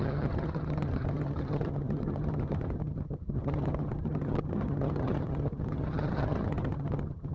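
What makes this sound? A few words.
wind noise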